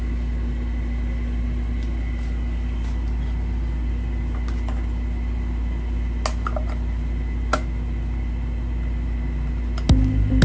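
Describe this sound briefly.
Steady rush of running water over a low, even hum, unbroken throughout, with a few faint clicks of handling.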